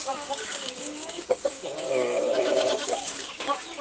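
A pigeon at its nest giving low, pulsing coos with a hand close by, with a few short clicks and rustles in the straw.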